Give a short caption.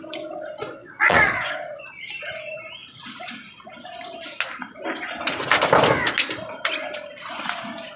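A flock of house crows squabbling over food: harsh caws.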